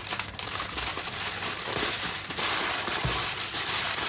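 Aluminium foil crinkling and crackling as it is folded and pressed down by hand.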